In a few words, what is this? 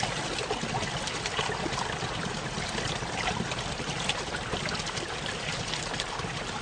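running water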